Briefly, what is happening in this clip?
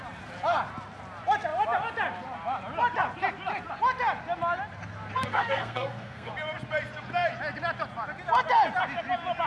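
Several voices shouting and calling out across a football pitch during play, with no clear words. A faint steady low hum runs underneath.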